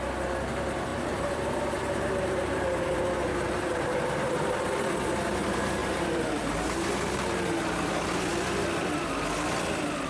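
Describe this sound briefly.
Caterpillar D7F crawler dozer's diesel engine running at idle.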